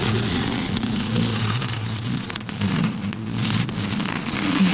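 Smoking-hot peanut oil sizzling and crackling as it is poured over wet cilantro and steamed fish.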